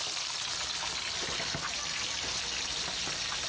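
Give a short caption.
Two whole tilapia frying in hot oil in a metal pan.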